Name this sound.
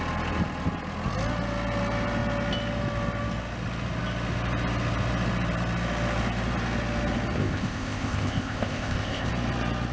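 tractor engine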